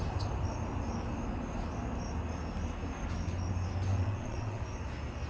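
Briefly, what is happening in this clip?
Crickets chirping in a steady, evenly repeating high-pitched rhythm over a low rumble.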